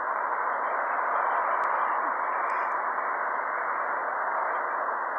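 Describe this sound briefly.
Eurocopter EC135 T2+ helicopter running on the helipad with its rotor turning: a steady rushing noise.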